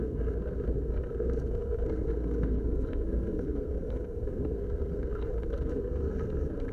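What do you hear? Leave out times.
Inside the cabin of a Suzuki Jimny JB23 driving over a rough gravel road: a steady low rumble of its 660 cc turbo three-cylinder engine and tyres on gravel. Scattered small knocks and rattles from the bumpy surface run through it.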